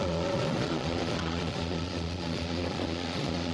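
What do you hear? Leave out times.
Vehicle engine and drivetrain running on the move.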